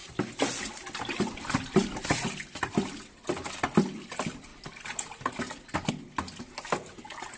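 A wooden stick churning water and detergent powder in a plastic bucket: faint, irregular sloshing and splashing, several strokes a second.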